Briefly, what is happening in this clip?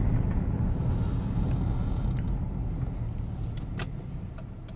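A 2003 Chevy TrailBlazer's 4.2-litre inline-six engine and road noise, heard from inside the cabin as the SUV pulls away and drives slowly.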